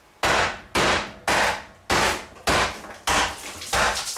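Claw hammer bashing the top of a metal tin of baked beans to break it open. About eight hard blows come at roughly two a second, each a sharp impact with a short decaying ring.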